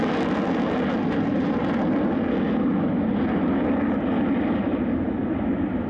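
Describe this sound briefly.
Jet noise from four F-16 fighters and their Pratt & Whitney F100 turbofans as the formation passes overhead.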